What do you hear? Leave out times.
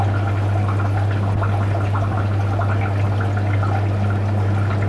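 Aquarium pump and water running: a steady low hum with an even trickling of water throughout, broken by a few sharp clicks.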